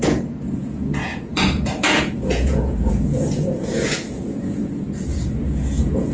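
Corrugated cardboard mailer box being opened by hand: a few short rustling, scraping bursts as the box is pulled apart and its flaps folded back, the loudest about two seconds in.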